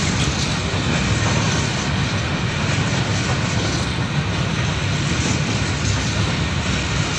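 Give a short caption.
Freight train wagons rolling past: a steady rumble of steel wheels on the rails with clatter, and a few sharp clicks along the way.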